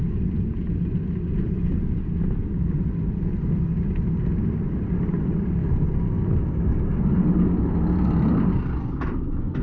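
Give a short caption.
Orion giga coaster train climbing its lift hill, heard from the front seat: a steady low mechanical rumble from the lift and wheels, with scattered sharp clicks.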